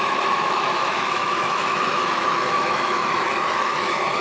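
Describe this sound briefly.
Propane roofing torch burning steadily at an even level, its flame heating the underside of a modified-bitumen torch-down roll so that the melted bitumen bonds it to the layer below.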